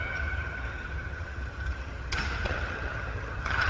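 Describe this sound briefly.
Floor-hockey game sounds.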